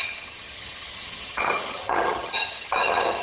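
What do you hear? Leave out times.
Sliced onions frying in oil in an aluminium pot, with a metal spoon clinking against a china plate as ginger, garlic and green chillies are scraped off into the pot.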